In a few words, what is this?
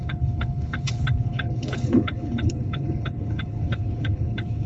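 turn signal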